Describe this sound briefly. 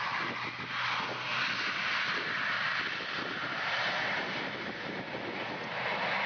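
ATR 72-500 twin turboprop landing: Pratt & Whitney PW127 engines and propellers droning on final approach.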